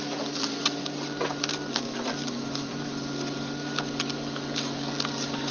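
Plastic wrapping crackling in many short sharp clicks as it is peeled and pulled off a boxed hydroponic kit, over a faint steady hum.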